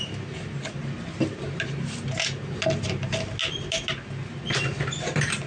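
Scattered light clicks and taps from plastic washing machine parts being handled, several in the second half, over a faint low hum.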